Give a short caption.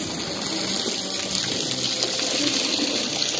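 Steady rush of running and splashing swimming-pool water.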